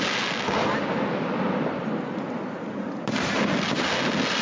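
Professional aerial fireworks display: aerial shells bursting in a continuous dense rumble, with a sharp new bang about three seconds in.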